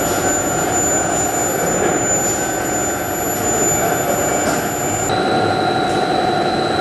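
Steady factory machine noise of a steel-bar induction heat-treatment line, with thin, steady high-pitched whines over it. About four and a half seconds in, the sound changes abruptly to a bar-straightening machine running, with a different steady whine.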